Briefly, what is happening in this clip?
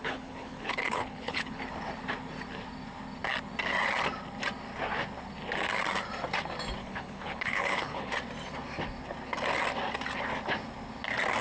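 Steel brick trowel scraping and cutting wet mortar against brick as a wall is laid.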